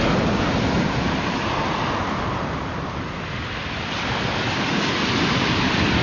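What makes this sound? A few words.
surf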